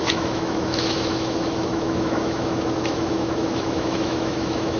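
A large vehicle carrier's engines and machinery giving a steady, low drone with a constant hum, carried across the harbour water as the ship gets under way.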